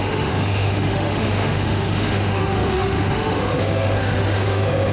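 A steady low hum under a continuous rumbling noise, like machinery running in an echoing hall.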